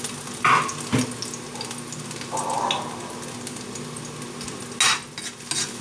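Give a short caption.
Minced garlic sizzling and crackling in hot oil in a metal wok, with a few spatula knocks and scrapes against the wok.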